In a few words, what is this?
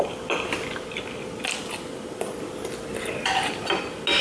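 chopsticks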